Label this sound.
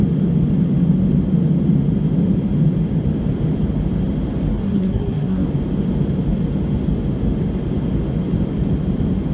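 car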